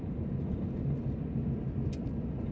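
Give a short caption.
Steady low rumble of a car's road and engine noise, heard from inside the cabin while driving. A few short sharp knocks stand out.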